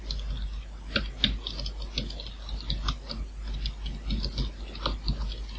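Typing on a computer keyboard: a faint, irregular run of quick keystrokes.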